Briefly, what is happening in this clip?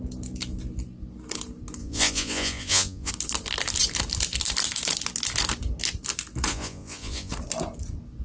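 Bakugan trading-card booster pack wrapper being handled and torn open, with irregular crinkling and tearing.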